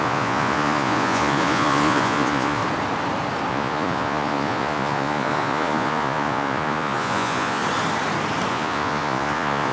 Cammeray NSW, Australia - Falcon Street Pedestrian and Cylcist Bridge
Recorded on this bridge at peak hour on a weekday morning - cars coming to and from the harbour bridge and the city - DPA 4060s, H4n